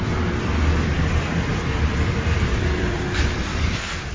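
Portable Flagro construction heater running: a steady, loud low rumble of its burner and blower fan, with two short hisses near the end.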